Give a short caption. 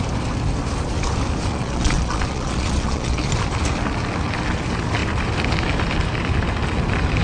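Wind rushing over the microphone of a camera on a moving e-bike: a steady low rumble, with scattered small clicks and rattles as the bike rolls over a dirt and gravel track.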